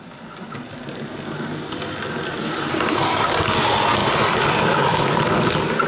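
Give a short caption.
N-scale model train running on the layout track close to the microphone: a rattling, clicking run of wheels on rail and motor noise. It grows steadily louder as the train approaches.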